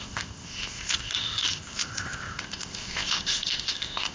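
Cooked crab shells being cracked and picked apart by hand during eating: irregular small cracks and clicks, a quick cluster of them about three and a half seconds in.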